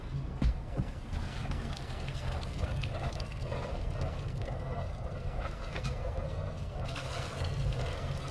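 Volvo Penta TMD22 four-cylinder marine diesel running steadily on a test run after a new heat exchanger and turbo were fitted, with water splashing and trickling from the wet exhaust outlet. A single sharp knock about half a second in.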